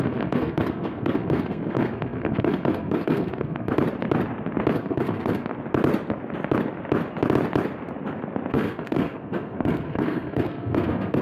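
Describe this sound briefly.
Many fireworks and firecrackers going off all across a city at once.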